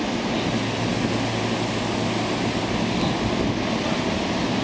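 Semboku Rapid Railway 7000-series electric train rolling slowly into the platform and drawing to a stop, a steady rumbling noise with a low hum that dies away about two and a half seconds in.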